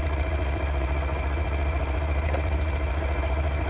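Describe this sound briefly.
Kawasaki Ninja 250R parallel-twin with an aftermarket Dan Moto exhaust, riding at road speed with heavy wind rush.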